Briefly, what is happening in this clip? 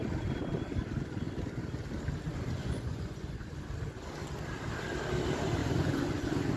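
Motorcycle engine running steadily as it is ridden, with road and wind noise.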